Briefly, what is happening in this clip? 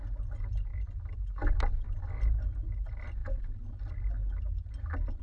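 Steady wind rumble on the microphone over water slapping and splashing against the hull of a small outrigger fishing boat, with irregular light knocks.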